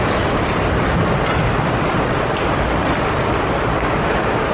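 Steady room noise with faint shuffling and a few small knocks as a congregation stands up from its chairs.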